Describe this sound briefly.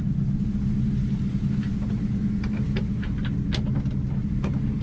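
Sailboat's inboard diesel engine running steadily.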